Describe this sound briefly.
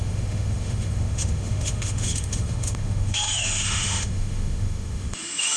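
Small clicks and rattles of hand work on electrical wiring and metal fittings over a steady low rumble.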